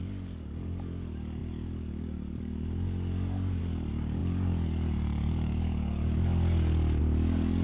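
Small off-road buggy's engine running as it drives down a dirt track, growing steadily louder as it approaches and comes close, its note wavering slightly with the throttle.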